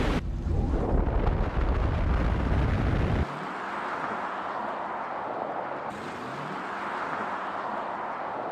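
Heavy wind buffeting on a car-mounted camera at speed, a dense deep rumble with no engine note. About three seconds in it cuts abruptly to a steadier, lighter rush of wind noise without the deep rumble.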